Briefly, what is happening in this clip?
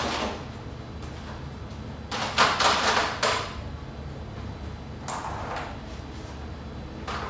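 Grow light tubes being picked up, handled and laid on a tabletop: four short bursts of rustling and scraping.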